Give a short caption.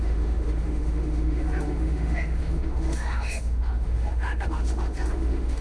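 Steady low rumble of a road vehicle running, with people's voices speaking on and off over it.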